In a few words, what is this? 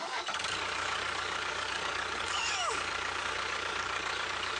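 engine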